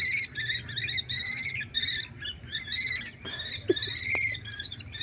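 Common kestrel calling repeatedly: a fast run of short, shrill calls, about two a second.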